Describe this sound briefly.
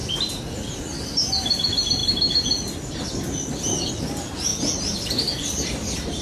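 Small songbirds chirping and twittering continuously.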